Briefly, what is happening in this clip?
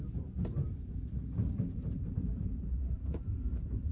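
Paris Métro Line 2 train running on its elevated viaduct, heard from inside the carriage: a steady low rumble with occasional sharp wheel clicks over the rail joints.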